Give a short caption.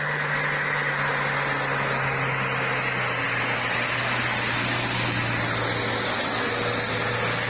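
Mini pickup truck engine running hard at high, steady revs as the truck pulls through deep mud.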